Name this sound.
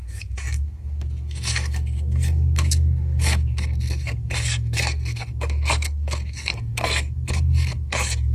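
scissors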